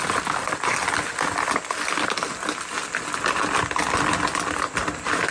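Plastic lure packaging crinkling and rustling as hands rummage through a bag of individually packed soft-plastic baits: a dense, continuous run of small crackles and clicks.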